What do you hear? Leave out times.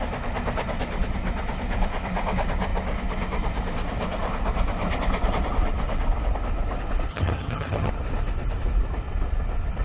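Steam locomotive working hard as it hauls a passenger train past, its exhaust and the rumble of the wheels running on steadily.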